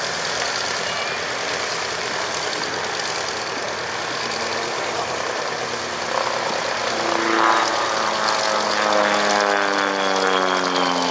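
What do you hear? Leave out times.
The twin radial engines of a Consolidated PBY-5A Catalina run with a steady drone.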